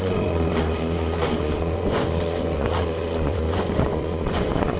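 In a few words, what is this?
outboard motor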